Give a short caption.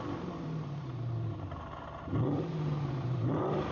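Mercedes S500 (W221) V8 with a tuned, aggressive-sounding exhaust, blipped again and again from idle.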